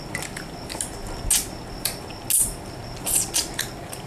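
Ripe mango slices being sucked and bitten off the peel: a string of short, sharp, wet slurps, the loudest about halfway through.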